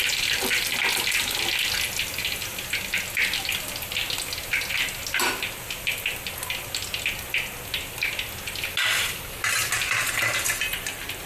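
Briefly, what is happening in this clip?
Hot oil in a steel kadhai sizzling and crackling as fried chicken pieces are lifted out with a wire strainer. The frying dies down to light bubbling with a few sharp clinks of metal utensils.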